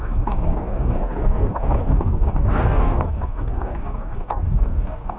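A horse's hooves clip-clopping on a gravel track, heard through a helmet camera, with scattered sharp clicks of hoof on stone and a steady low rumble on the microphone. A brief breathy rush comes about two and a half seconds in.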